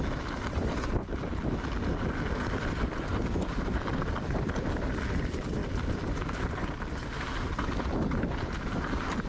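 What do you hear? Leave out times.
Wind rushing over the microphone and tyres rolling on a dirt trail as a Giant Reign E+ electric mountain bike is ridden, with an occasional knock or rattle from the bike.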